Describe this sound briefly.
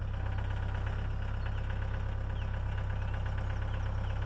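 Compact tractor's engine running while its front loader lifts and carries a log.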